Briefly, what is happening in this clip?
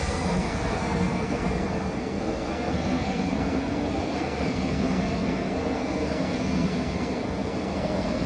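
Trains passing a station platform: a train runs by with a regular beat of wheels on the rails.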